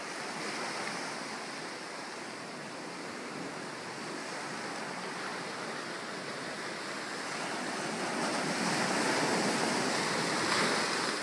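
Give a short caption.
Ocean surf breaking and washing up a sandy beach in a steady rush.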